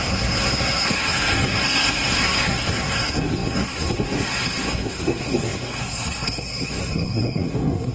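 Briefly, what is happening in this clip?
700-size radio-controlled helicopter flying, its drivetrain giving a steady high-pitched whine over the rush of the rotor.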